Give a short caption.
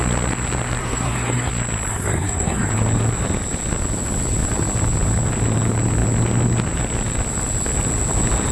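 Zion EX700 multicopter's electric motors and propellers whirring in flight, a steady drone whose low hum steps up and down in pitch as the motors change speed, over a rush of air and a thin high whine.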